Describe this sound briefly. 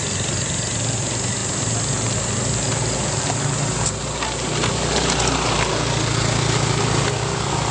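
Motorcycle engine running steadily under way, with wind noise on the microphone and a steady high hiss.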